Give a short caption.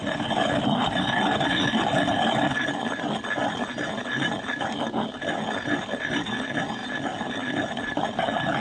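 Wooden pestle grinding and squashing a wet herb-and-oil paste in a stone mortar.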